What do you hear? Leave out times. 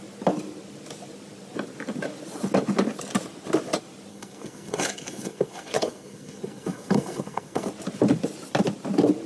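Cardboard boxes being handled and stacked onto a shelf: irregular taps, knocks and scrapes of card against card.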